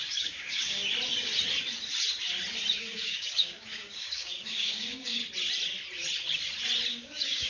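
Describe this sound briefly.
A flock of common mynas chattering and squawking loudly, many calls overlapping.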